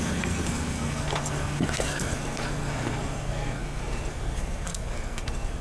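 A few light clicks and knocks, the loudest about one and a half seconds in, as someone settles into a minivan's driver's seat with the camera in hand, over a steady low hum.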